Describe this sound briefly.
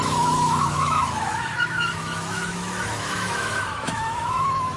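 Car engines running with tyres squealing.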